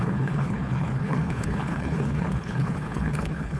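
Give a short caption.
Mountain bike riding fast over a dirt singletrack: a steady rumble of tyres on the trail and wind on the microphone, with frequent small clicks and rattles from the bike over bumps.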